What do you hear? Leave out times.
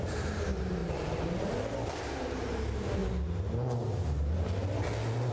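Ford Focus RS turbocharged five-cylinder engines revving hard in a road tunnel.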